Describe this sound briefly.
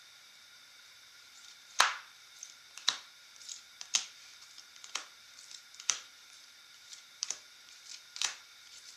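Trading cards and their hard clear plastic holders being handled: sharp clicks and taps.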